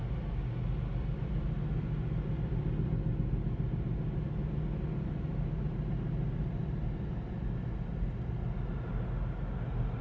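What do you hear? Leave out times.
Steady low engine rumble with a droning hum underneath, holding an even level throughout.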